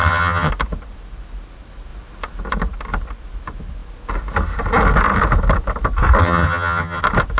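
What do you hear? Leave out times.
Radio-controlled boat running on open water, heard from a camera on its deck: its motor whines in bursts, and water rushes and splashes against the hull.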